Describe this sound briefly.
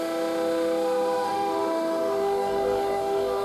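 EMD SD40-2 diesel locomotive leading a freight train past, its engine rumbling steadily.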